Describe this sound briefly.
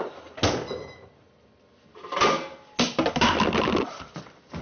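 Irregular knocks and thuds.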